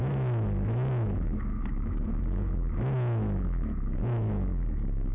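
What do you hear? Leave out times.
Motorcycle engine blipped repeatedly while standing, the pitch rising and falling several times.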